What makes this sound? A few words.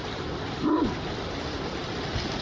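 animal call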